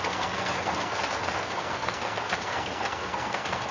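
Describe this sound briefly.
Rain falling on asbestos-cement (fibre-cement) roof sheets, heard from inside under the roof.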